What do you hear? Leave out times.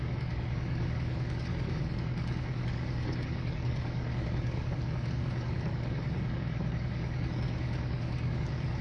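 1947 Aeronca Champ's air-cooled flat-four engine and propeller running steadily at low power on the ground.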